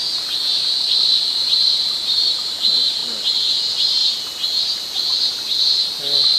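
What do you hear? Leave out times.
A chorus of insects: a steady, high-pitched shrill trill that pulses quickly and never stops.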